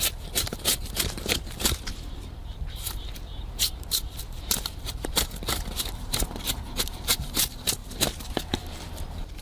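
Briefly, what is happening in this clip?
Knife blade scraping and shaving the tough outer fibrous layer off a fresh yucca flower stalk: rapid crisp scraping strokes with sharp cracks as fibres split away.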